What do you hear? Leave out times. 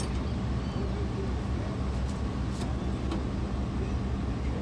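Steady low hum of an idling engine.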